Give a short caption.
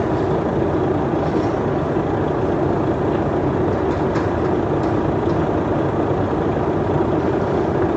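Heavy diesel engine running steadily.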